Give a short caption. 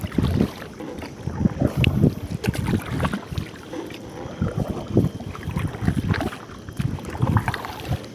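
Kayak paddle strokes dipping and splashing in the water at an uneven rhythm, with wind buffeting the microphone.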